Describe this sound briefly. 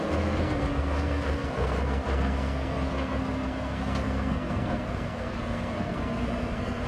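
Diesel engine of a 6x6 Mercedes-Benz trial truck running at low revs as it crawls over rough ground.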